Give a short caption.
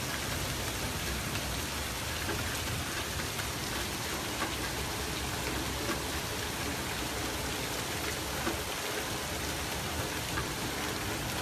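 Heavy rain mixed with hail coming down steadily, with scattered sharp ticks of hailstones striking.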